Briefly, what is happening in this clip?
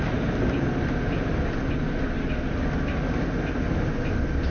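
Volvo B8RLE bus's rear-mounted six-cylinder diesel engine running, heard from inside the cabin as a steady rumble and noise with a faint high whine and occasional light rattles.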